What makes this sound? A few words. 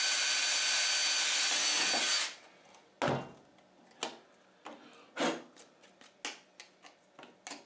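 cordless drill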